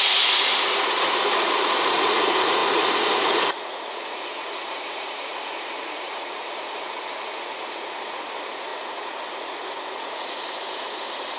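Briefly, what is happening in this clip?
KiHa 40-series diesel railcars running into a station, their wheels and brakes squealing in several high tones over the rumble of engines and wheels.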